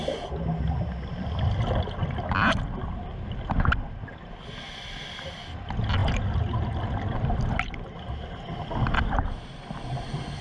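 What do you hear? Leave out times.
A scuba diver breathing through a regulator underwater.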